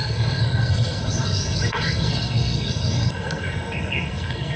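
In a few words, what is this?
bird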